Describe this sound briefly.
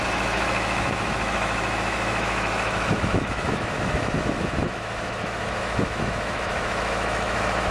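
John Deere 2120 tractor's four-cylinder diesel engine running steadily at idle.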